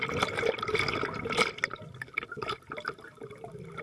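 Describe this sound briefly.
Scuba diver breathing underwater.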